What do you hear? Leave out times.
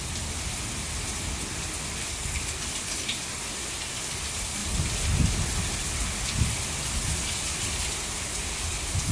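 Heavy rain pouring down steadily in a thunderstorm.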